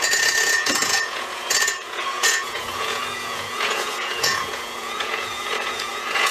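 Electric hand mixer running on its lowest setting, its beaters tearing through hot cooked chicken breasts and knocking against the bowl every so often, shredding the meat. The motor stops near the end.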